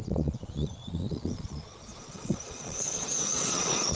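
Electric motor of an FTX Outlaw radio-controlled car whining as the car accelerates hard across grass. The pitch rises for about three seconds and then holds high and steady, over a low rumble with a sharp knock about halfway through.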